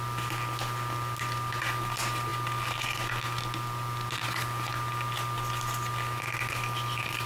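Thin paper leaflet being handled and its pages turned: scattered crinkles, flicks and rustles of paper, with a steady low hum underneath.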